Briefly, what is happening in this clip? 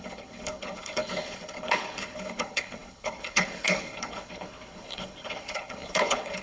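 Socket ratchet clicking steadily as it tightens the nuts on the bolts of a snowblower impeller extension kit, with a few louder metal knocks from the socket and extension against the impeller and housing.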